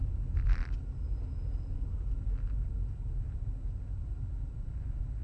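Steady low rumble of a car moving slowly, heard from inside the cabin through a dashcam's built-in microphone, with a brief hiss about half a second in.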